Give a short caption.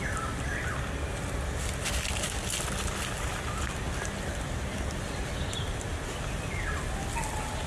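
Outdoor ambience.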